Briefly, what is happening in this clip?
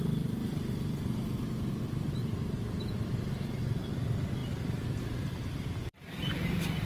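Motorcycle traffic passing on a wet street: a steady low rumble of small engines and tyres, broken by two short gaps.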